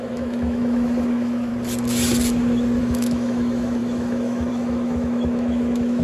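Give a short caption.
Electric pad-driven carpet-cleaning floor machine running steadily over carpet.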